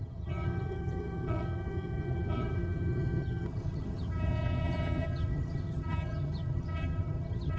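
NY Waterway ferry horns sounding: one long blast of about three seconds with shorter toots from a second horn over it, then another blast and several short toots, over a low rumble. These are the horn signals the ferries give on departing the terminal.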